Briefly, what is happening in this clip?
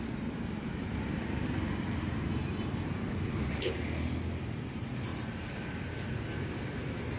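Busy street ambience: a steady rumble of road traffic, with occasional sharp clicks and knocks.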